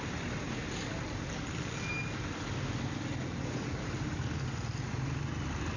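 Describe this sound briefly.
Busy street traffic: engines of motorcycles, auto-rickshaws and small trucks running past on a wet, muddy road.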